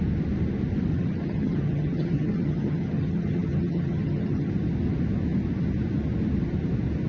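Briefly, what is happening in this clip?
Steady cabin noise of a Boeing 787 in flight, heard from a window seat beside the engine.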